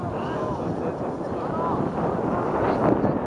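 Wind buffeting the microphone with a loud, rough rumble, with faint distant voices calling out on the pitch.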